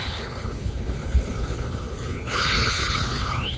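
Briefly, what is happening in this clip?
A bird calling outdoors.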